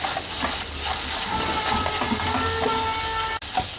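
Wooden spatula stirring and pressing moong dal paste as it fries in ghee in a coated pan: a steady sizzle with repeated scraping strokes against the pan. The ghee is starting to seep out of the dal, the sign that the roasting is well along.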